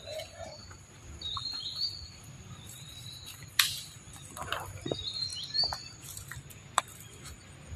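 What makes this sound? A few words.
animal call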